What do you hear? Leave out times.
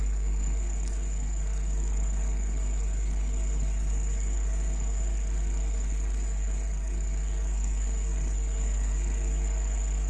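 Steady electrical mains hum picked up in the recording: a low buzzing drone with a thin high whine above it, unchanging throughout.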